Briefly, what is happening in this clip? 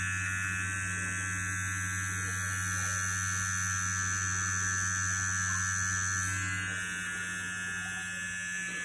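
Manscaped Lawn Mower 3.0 cordless electric trimmer running, a steady buzz from its blade motor, quieter than some trimmers.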